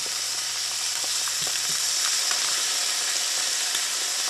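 Eggs and pieces of ham frying in a pan: a steady sizzle with scattered small pops and crackles.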